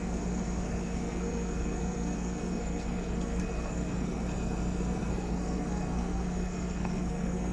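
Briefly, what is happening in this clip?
GE GFW850 front-load washer spinning its drum: a loud, steady hum with a constant high whine over it, turbine-like.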